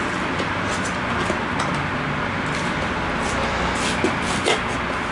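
Steady background hiss of room noise, with a few soft clicks and one sharper click near the end.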